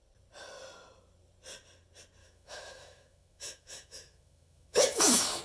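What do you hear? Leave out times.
A person's sneeze buildup: a string of short, catching breaths.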